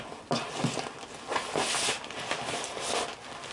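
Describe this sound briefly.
Rustling and crinkling of a white plastic sheet wrapped around a rolled diamond painting canvas as hands unroll it and smooth it flat on a table, with several soft knocks and taps.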